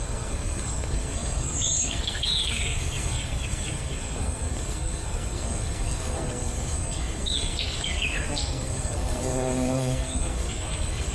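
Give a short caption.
Nature ambience: a steady high-pitched insect drone.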